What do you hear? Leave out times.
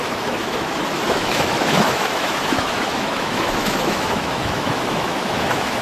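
Waves washing and breaking over a rocky shoreline in a steady rush of surf.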